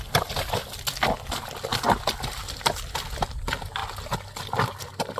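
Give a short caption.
Bare feet treading a soaked blanket in a plastic washtub.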